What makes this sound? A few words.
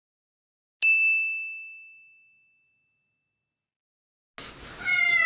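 ding, cat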